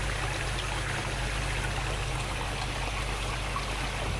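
Steady running and trickling water of a koi pond, with a low, steady rumble underneath.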